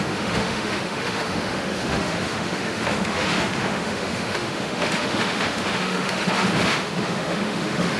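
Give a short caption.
Steady cabin noise inside an Airbus A380 moving on the ground.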